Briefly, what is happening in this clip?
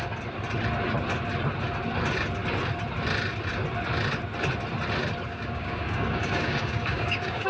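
GEU-40 diesel-electric locomotive running at speed, a dense rumble of engine and wheels on rail with frequent rail clicks.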